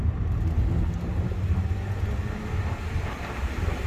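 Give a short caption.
A BMW 325ci's straight-six engine and road noise heard from inside the cabin while driving, a steady low rumble.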